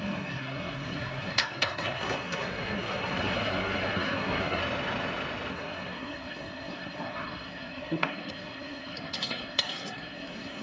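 A heavy diesel engine running, swelling and then fading about midway, with sharp metallic clinks and knocks of chains and steel gear being handled on a low-loader trailer: a pair about one and a half seconds in and several more near the end.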